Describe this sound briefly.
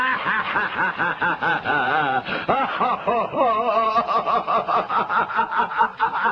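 Sustained laughter in quick, rhythmic ha-ha pulses, as in a guided laughter exercise.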